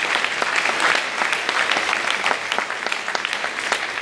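Audience applauding, the dense clapping beginning to thin out into fewer, separate claps near the end.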